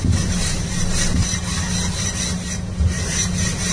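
Wooden rolling pin rolling out stuffed paratha dough on a round rolling board: a soft rubbing with a few light knocks.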